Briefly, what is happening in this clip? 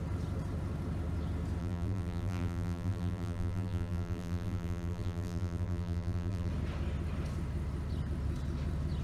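Diesel locomotive engines running steadily as the locomotives and a string of covered hopper cars move slowly.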